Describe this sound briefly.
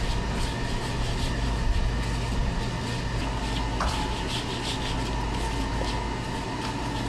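Gloved hands rolling and pressing soft rice-flour dough against a floured plastic cutting board, a soft rubbing with a few light knocks. A steady low hum runs underneath.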